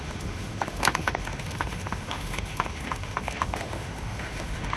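A crowd of cats eating rice from a shared metal tray: many small, irregular clicks and smacks of chewing and lapping, the sharpest about a second in.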